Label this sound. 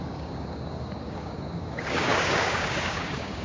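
waves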